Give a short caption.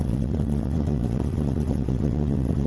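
Shelby Cobra CSX1000's 427 cubic-inch V8 idling steadily through its side exhaust pipes while it warms up from a cold start. There are no revs: the engine holds an even, unchanging idle.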